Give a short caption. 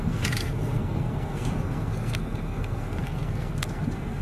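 Truck engine and tyres heard from inside the cab while driving over rough prairie ground: a steady low rumble.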